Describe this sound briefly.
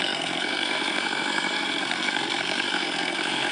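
Hand winch being ratcheted to tension a rope tied to a tree.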